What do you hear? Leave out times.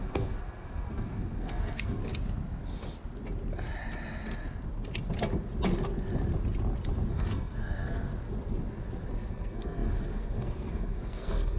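Wind buffeting a bicycle-mounted GoPro's microphone over the rumble of bike tyres on asphalt, with scattered clicks and rattles from the bike.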